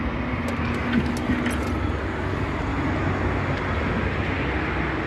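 Steady low rumble of road traffic, with a couple of faint clicks between one and two seconds in.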